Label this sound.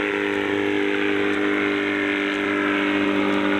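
autogyro engine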